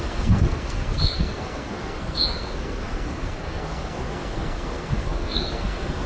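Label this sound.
bird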